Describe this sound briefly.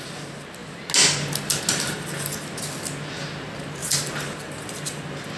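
Craft scissors and a marker handled on a glass tabletop.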